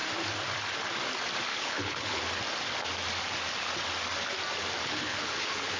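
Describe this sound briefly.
Steady hiss of rain and running water.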